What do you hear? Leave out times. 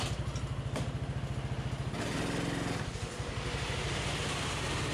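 Go-kart's small petrol engine running loud and steady, heard up close from a helmet-mounted camera.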